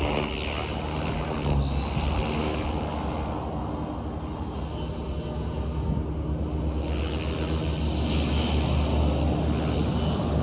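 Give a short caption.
Align T-Rex 600E Pro electric RC helicopter flying: a steady high motor whine over the low hum of the spinning rotor blades.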